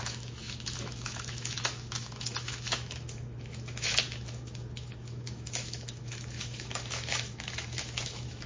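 Thin plastic snack wrapper crinkling and crackling irregularly as fingers pick at it and work to tear it open, over a steady low hum.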